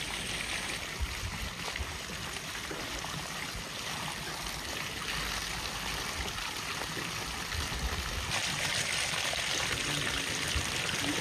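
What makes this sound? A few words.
pouring water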